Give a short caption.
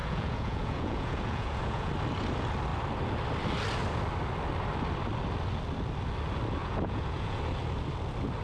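Steady rumble of a vehicle on the move, with wind buffeting the microphone and a few faint knocks.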